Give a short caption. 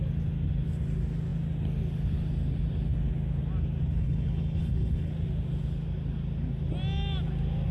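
Soccer-match sideline ambience: scattered distant voices of players and spectators over a steady low drone.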